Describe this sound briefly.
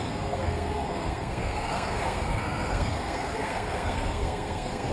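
Steady rushing wind noise on the microphone, with 1/8-scale electric off-road RC buggies running on the track underneath.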